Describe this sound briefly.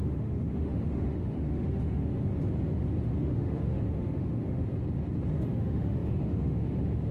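Inside an airliner's cabin, a steady, loud low rumble of the jet engines and rushing air during the climb after takeoff.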